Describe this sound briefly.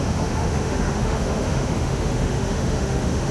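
Steady cockpit noise of an Airbus A319 on approach.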